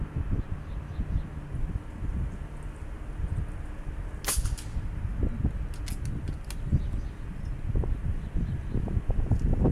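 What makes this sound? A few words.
air rifle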